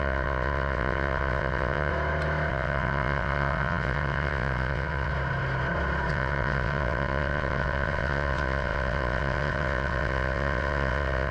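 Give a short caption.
Onboard sound of a Formula Vee race car's air-cooled Volkswagen flat-four engine running hard at racing speed.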